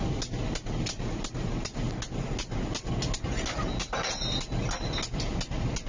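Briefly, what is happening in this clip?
Two coupled CC 201 diesel-electric locomotives running at idle.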